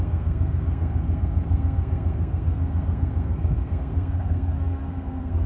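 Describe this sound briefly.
Steady low rumble of an idling engine.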